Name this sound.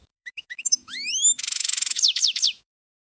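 birdsong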